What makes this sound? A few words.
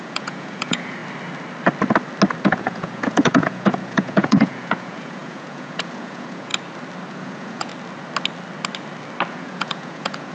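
computer keyboard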